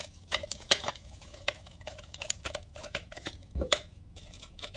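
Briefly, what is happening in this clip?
A flat screwdriver and pliers prying and scraping at the rusty pressed-steel body of an old toy cement mixer truck: many small metal clicks, scrapes and clinks, with a low steady hum underneath for much of the time.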